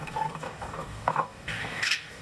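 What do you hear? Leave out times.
Hot water poured from a kettle into a stainless steel tumbler.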